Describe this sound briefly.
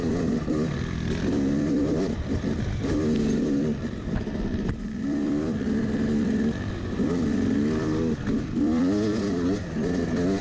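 Two-stroke Yamaha YZ250X dirt bike engine being ridden hard.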